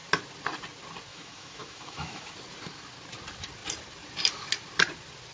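Scattered light clicks and taps from handling a Sonoff Basic smart switch's plastic case as it is set down on a cutting mat.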